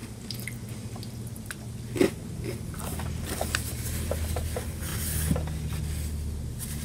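A crisp-centred M&M chocolate candy being bitten and chewed: faint crunching, with one sharper crunch a little over one and a half seconds in.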